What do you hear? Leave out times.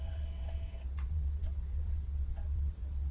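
Canon PowerShot G7X Mark II compact camera being operated in the hand.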